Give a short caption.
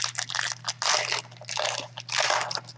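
Foil trading-card pack wrappers being torn open and crinkled by hand.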